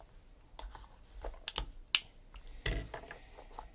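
Trading cards and a small cardboard card box handled by hand on a table: a scatter of sharp clicks and taps, the loudest a little past two seconds in, with a duller knock just before three seconds.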